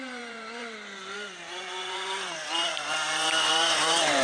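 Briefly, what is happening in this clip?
Losi 5ive-T RC truck's small two-stroke petrol engine run hard, its pitch rising and falling with the throttle as the truck accelerates and slows through turns.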